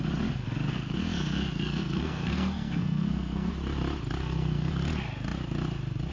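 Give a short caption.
Enduro motorcycle engine running with shifting revs.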